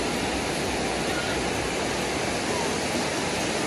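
Ocean surf breaking on a sandy beach, a steady wash of noise with no distinct events.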